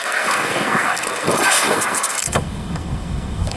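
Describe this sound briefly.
Socket on a long extension bar clinking and clicking against metal as nuts are run onto studs beside the plastic coolant expansion tank.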